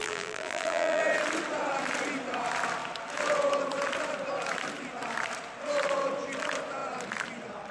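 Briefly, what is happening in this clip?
Napoli supporters' end in a football stadium chanting and singing together throughout.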